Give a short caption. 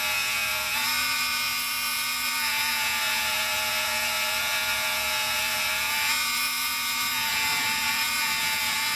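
Small handheld rotary tool from a Harbor Freight kit whirring steadily as its felt polishing wheel buffs a gold grill; the whine shifts in pitch a few times as the wheel works the metal.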